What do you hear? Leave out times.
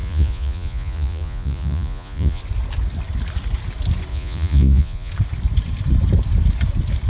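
A fountain's water splashing steadily, under a low, uneven rumble on the microphone.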